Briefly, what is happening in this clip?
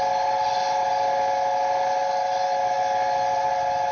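Steam whistles of LNER A4 Pacific 60007 Sir Nigel Gresley and GWR King class 6023 King Edward II blowing together in a loud, steady chord of several notes, the close of a minute-long whistle.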